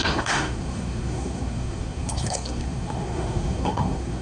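A thin trickle of water poured from a small glass jar into a clear plastic fermentation airlock, filling its water seal. Sharp clicks near the start as the airlock is pressed into the jar lid, and a few more clicks of glass and plastic handled.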